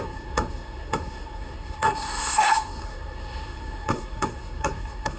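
Plastic stylus tip ticking and rubbing against the glass of an interactive display as words are handwritten, a dozen or so sharp taps spread over the seconds. About two seconds in, a louder short hiss ends in a brief pitched sound.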